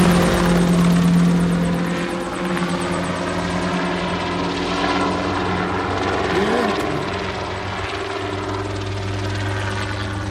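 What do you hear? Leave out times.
CH-7 Charlie ultralight helicopter in flight.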